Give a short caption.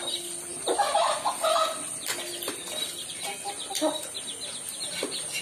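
Eating sounds: chewing and lip smacks, with fingers working rice on a steel plate in many small clicks. Bird calls sound in the background.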